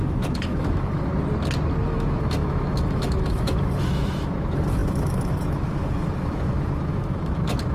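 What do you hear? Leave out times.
Scania K114EB4 coach's diesel engine and drivetrain heard from inside the cabin while under way, with interior fittings rattling and clicking.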